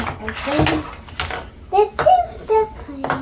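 A plastic mystery-ball capsule being pried apart by hand: a series of sharp plastic clicks and knocks as the halves work loose, with quiet voices between them.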